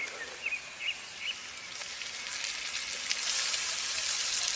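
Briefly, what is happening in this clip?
Spice paste frying and sizzling in a steel kadai, stirred with a metal spatula that clacks and scrapes against the pan.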